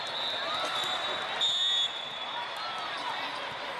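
Busy volleyball tournament hall: many voices, a ball bouncing and other small impacts from the courts. A referee's whistle blast of about half a second, a little after the middle, is the loudest sound.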